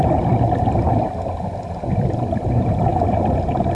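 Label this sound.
air bubbles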